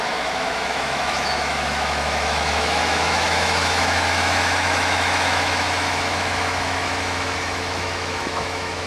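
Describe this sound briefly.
KiHa 40 diesel railcar going by.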